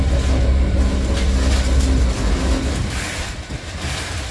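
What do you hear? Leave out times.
Hankyu 6000 series electric train, heard from inside the front car, rolling slowly into the terminal platform and slowing to a stop.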